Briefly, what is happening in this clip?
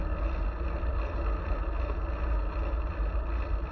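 Wind buffeting a bicycle-mounted GoPro Hero4's microphone while riding at speed: a steady, loud low rumble with rushing noise above it.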